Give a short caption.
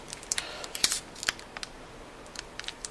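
Close-miked crinkling and crackling of plastic and foil candy-bar wrappers being handled and torn open, mixed with crunchy bites and chewing of chocolate bars.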